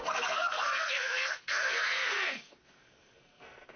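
A man's Donald Duck impression, made by forcing air through a pocket between his tongue and left cheek: a long run of unintelligible duck talk, a brief break about one and a half seconds in, then another short burst that stops well before three seconds in.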